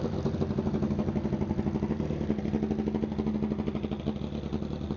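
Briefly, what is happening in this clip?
Porsche 924, 944 and 968 four-cylinder engines idling and pulling away in slow succession as a line of cars creeps forward, with a steady mix of engine notes.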